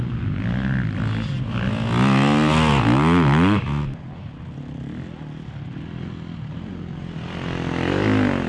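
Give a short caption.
Enduro dirt bike engines revving continuously, their pitch rising and falling as they climb through mud and over obstacles.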